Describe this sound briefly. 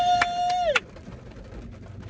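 Steady road noise inside a moving car's cabin.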